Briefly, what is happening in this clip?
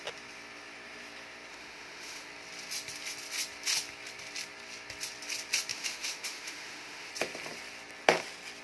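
Scattered clinks and knocks of a spoon against a stainless steel mixing bowl, with light rustling of aluminium foil, as ground-pork mixture is scooped out and spread.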